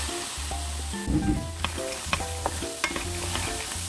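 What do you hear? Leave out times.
Drained white soybeans hitting a hot dry pan and sizzling.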